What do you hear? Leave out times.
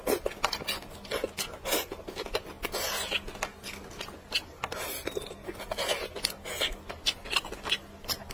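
Close-miked eating: glass noodles slurped and braised pork bitten and chewed, with frequent wet smacking and clicking mouth sounds.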